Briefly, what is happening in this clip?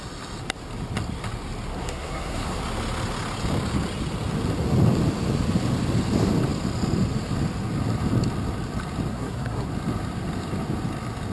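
Low rumbling wind noise on a handlebar-mounted action camera's microphone as a bicycle rides through city traffic, mixed with the sound of surrounding vehicles on wet streets. It swells louder several times.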